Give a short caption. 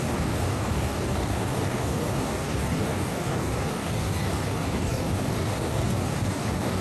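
Rushing water of a stepped stone waterfall in spate, running high and fast and swollen by days of rain: a steady, even rush.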